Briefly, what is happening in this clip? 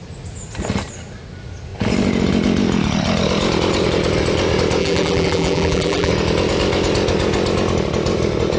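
Stihl two-stroke chainsaw pull-started.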